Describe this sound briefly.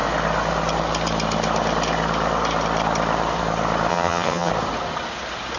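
A boat's engine idling with a steady low hum, over water sloshing and splashing around the microphone at the surface.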